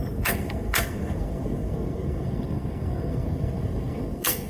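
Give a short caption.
Hammer striking a chisel to clean up mortise notches in a white oak timber.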